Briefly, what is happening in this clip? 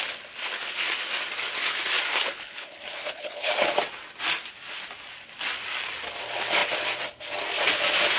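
Paper wrapping crinkling and rustling in irregular bursts as it is pulled off and crumpled away from a newly unboxed wine glass.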